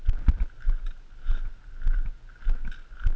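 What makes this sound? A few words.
footsteps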